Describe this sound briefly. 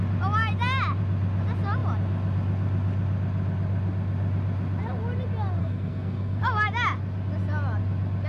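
Speedboat engine running at a steady low drone while the boat cruises slowly. Over it come short, loud calls of people's voices, rising and falling in pitch, several times.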